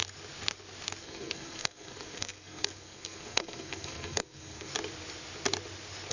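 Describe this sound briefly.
Light, irregular clicks and taps of multimeter test probe tips on the pads of an LED bulb's board as each LED is tested, over a faint steady hum.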